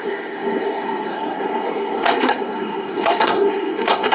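Nerf Elite Stryfe's battery-powered flywheel motors whining steadily while held spun up, with three sharp shots about a second apart as darts are fired, each followed by a couple of quieter clicks.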